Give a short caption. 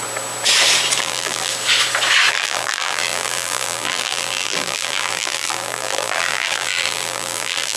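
A sheet of A4 paper being folded and creased by hand: irregular rustling and crinkling as the paper is bent, pressed and smoothed flat, with a few louder rustles.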